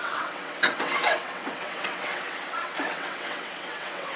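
Metal spatula scraping and knocking against the side of an aluminium pressure cooker while stirring chicken in thick gravy: a handful of separate short scrapes and clinks, a cluster about a second in, another near three seconds and a pair near the end.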